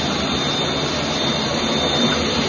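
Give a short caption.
Cordless stick vacuum running steadily, its motorised brush head pushed over a shag rug: an even rush of air with a high, steady whine.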